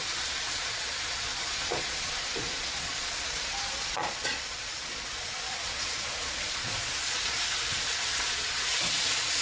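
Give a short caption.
Sliced tomatoes and aromatics sizzling as they are stir-fried in a metal wok, a steady frying hiss.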